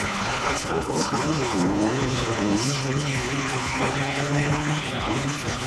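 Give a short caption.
The 50cc two-stroke engine of an HM CRE Six enduro motorcycle, revving and easing off as it is ridden around the course.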